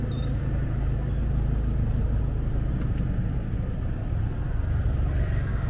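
Street traffic: motor vehicles running close by, a loud, steady low rumble.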